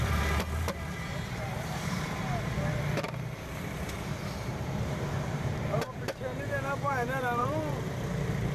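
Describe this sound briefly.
Road traffic running steadily past.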